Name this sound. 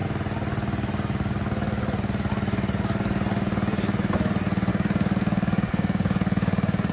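engine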